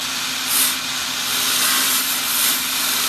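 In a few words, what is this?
disc sander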